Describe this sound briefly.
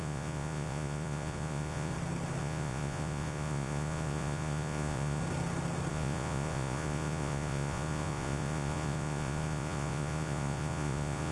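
Steady low engine drone with several fixed hum tones, unchanging throughout.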